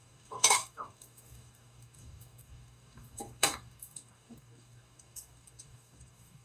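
An egg being tapped against the rim of a clay pot and broken open over the rice: a pair of sharp clinks near the start, another about three seconds later, then faint small clicks.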